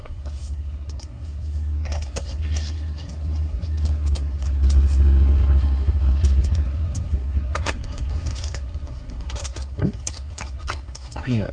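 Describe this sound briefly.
Precision screwdriver driving small screws back into a laptop's aluminium bottom cover: scattered light clicks and ticks of the bit, screws and hands on the metal case.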